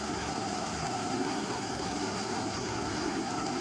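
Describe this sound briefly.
Komatsu PC200 hydraulic excavator working in river mud, its diesel engine running steadily under digging load.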